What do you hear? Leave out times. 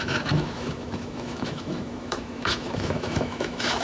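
A cardboard box being packed and its flaps folded shut: scattered light clicks and rustles of plastic and cardboard.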